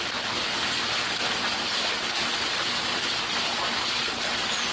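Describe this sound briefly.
Steady trickling, splashing water with many small drip-like ticks, with a few faint short high chirps now and then.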